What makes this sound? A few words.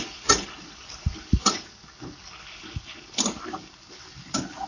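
spatula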